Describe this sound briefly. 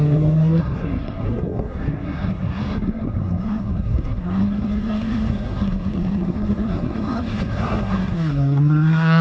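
Rally cars at full throttle on a gravel stage, their engines revving up and dropping through quick gear changes as each car passes, with gravel and tyre noise underneath.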